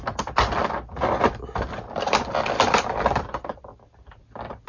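Rigid clear plastic packaging being cut and pried at with a knife and fingers: a run of irregular clicks, taps and crackles, the sharpest about half a second in, with a short lull near the end.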